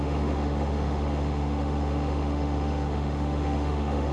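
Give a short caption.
Cessna 172's piston engine and propeller running at a steady, unchanging pitch.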